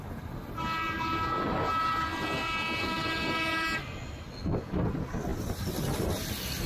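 A vehicle horn held for about three seconds, a steady multi-note blare that cuts off sharply, over road and wind noise. After it comes a few low thumps of wind on the microphone as a bus draws close alongside.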